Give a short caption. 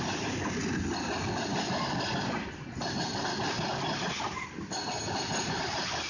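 Freight train's covered hoppers and tank cars rolling past close by.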